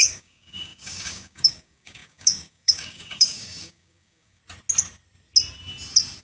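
Caged lovebird giving shrill, squeaky chattering chirps in short bursts of a fraction of a second to about a second each, falling silent for the last second or so.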